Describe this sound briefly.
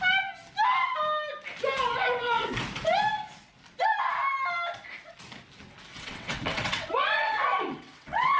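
Young women screaming and squealing in a string of high cries whose pitch slides up and down, in disgust at a stink bomb's smell.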